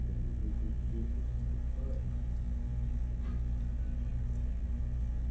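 Steady low hum and rumble filling the room, with faint voices in the background and a couple of faint clicks about three and a half seconds in.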